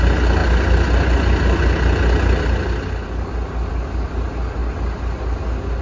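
A heavy truck's diesel engine idling with a steady, pulsing low rumble, here a MAN tow truck; the rumble becomes quieter about three seconds in.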